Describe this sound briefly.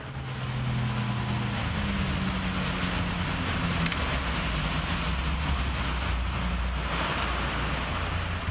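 Twin Volvo Penta 4.3L GXi V6 sterndrive engines running the cabin cruiser under way, over a rush of wind and water past the hull.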